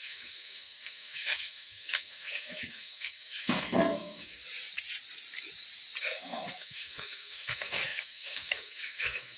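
A steady, high-pitched insect chorus, with footsteps on a forest path and two brief low sounds about three and a half and six and a half seconds in.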